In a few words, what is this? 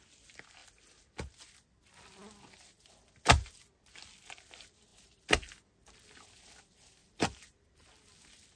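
knock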